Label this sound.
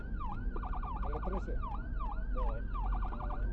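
siren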